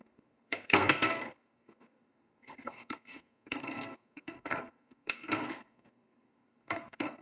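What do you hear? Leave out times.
Flush cutters snipping the excess leads of soldered through-hole capacitors on a circuit board.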